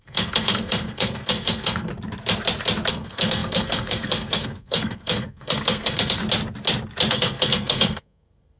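Typewriter keystrokes clacking in quick runs of about five a second, with short pauses between runs. The sound stops about a second before the end.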